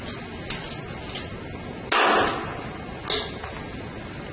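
Staple gun firing staples to fasten pool table cloth: two sharp clacks about a second apart, the first much louder, with a couple of faint taps before them.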